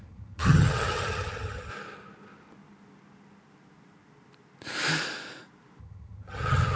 Breathing Sighs
Sigh, Breathing, Groaning